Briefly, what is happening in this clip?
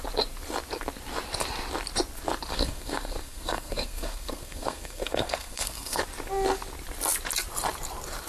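Close-miked mouth sounds of someone chewing and crunching raw vegetables (leafy greens and carrot slices).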